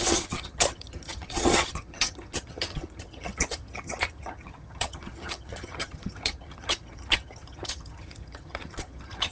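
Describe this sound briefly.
Close-miked chewing of a mouthful of chewy jjolmyeon noodles: many small wet clicks and smacks.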